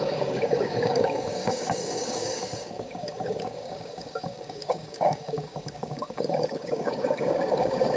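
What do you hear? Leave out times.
Underwater sound of a scuba diver breathing through a regulator.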